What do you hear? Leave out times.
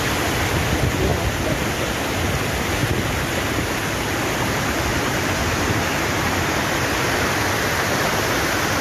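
Steady, loud rushing of a large waterfall, swollen to full force by days of rain.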